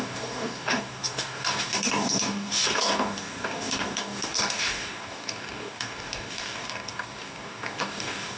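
Drill press with a 9 mm drill running and cutting into a Revtech 110 cylinder head: a low steady motor hum under irregular small metallic ticks and clicks, busiest and loudest from about one and a half to four and a half seconds in.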